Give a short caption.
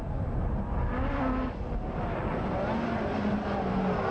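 Group B rally car engines running hard on a gravel stage.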